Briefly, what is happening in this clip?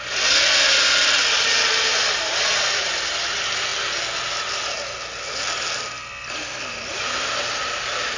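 Radio-controlled scale model Volvo wheel loader working: the whine of its small electric motors and gearing rises and falls in pitch as it drives and moves the bucket, cutting out briefly several times.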